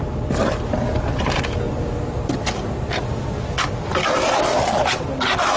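Trowel scraping cement adhesive onto the edge of a precast lightweight concrete wall panel in several short strokes, the longest and loudest about four and a half and five and a half seconds in, with a few sharp clicks between them.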